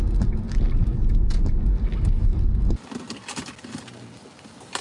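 Car cabin noise while driving, a steady low rumble of engine and tyres, which cuts off abruptly about three seconds in. After that only a faint hum remains, with a few light clicks.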